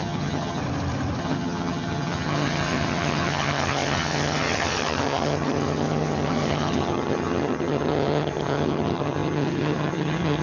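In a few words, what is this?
race car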